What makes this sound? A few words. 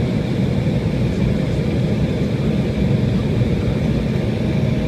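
airplane cabin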